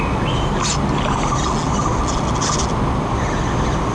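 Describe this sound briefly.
Rainforest ambience: birds chirping and a steady high insect whine over a constant low rumble of wind and background noise.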